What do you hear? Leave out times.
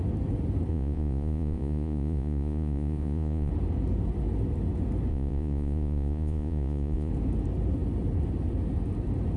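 Steady low rumble of an Airbus A320's engines and airflow, heard from inside the passenger cabin.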